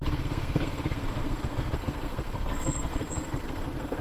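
A motorcycle engine idling, a steady low pulsing rumble.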